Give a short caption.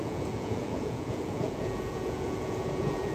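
Passenger express train running at speed, heard from its own coach at an open door or window: a steady rumble and rattle of wheels on track. Now and then the wheels click over rail joints.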